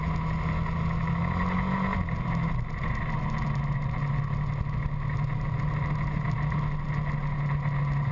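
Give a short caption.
Dirt bike engine running steadily, heard close up from the handlebars, its pitch stepping down a few times during the ride.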